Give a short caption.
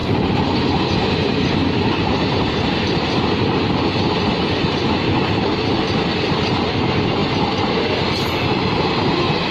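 Long passenger express behind a WAP-4 electric locomotive rolling past at speed: a steady loud rush of coach wheels on the rails, with clicks and clatter over the rail joints.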